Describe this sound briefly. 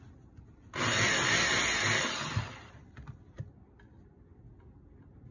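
Red stick blender's motor driving its mini chopper attachment to puree papaya. It runs in three pulses.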